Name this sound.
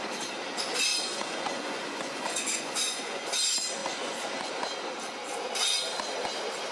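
train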